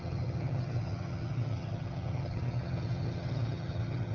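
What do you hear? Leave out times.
Steady mechanical hum: one loud, constant low tone under a continuous hiss, holding the same pitch and level with no revving or breaks.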